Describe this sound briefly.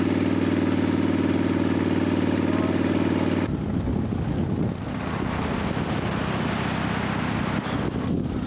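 Harley-Davidson Fat Bob's V-twin engine running as the motorcycle is ridden.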